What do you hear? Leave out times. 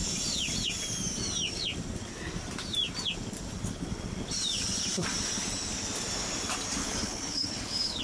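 Birds chirping: many short, quickly falling chirps, repeated irregularly, with a thin high whistle-like tone drawn out above them at times.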